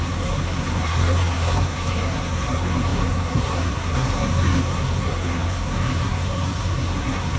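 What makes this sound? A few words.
engine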